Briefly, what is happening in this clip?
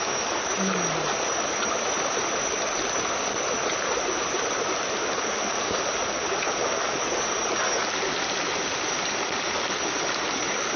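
Stream water running steadily over rocks, with a thin steady high tone above it.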